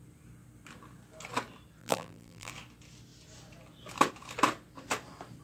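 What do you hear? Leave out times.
Plastic magnetic building tiles clicking and clacking against one another as they are picked from a stack, stood upright and snapped together. The sharp clicks come irregularly, some in quick pairs.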